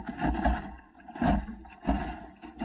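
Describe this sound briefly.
Lake water rushing and slapping along the wooden hull of a small sailboat under sail, with wind buffeting the microphone in uneven gusts.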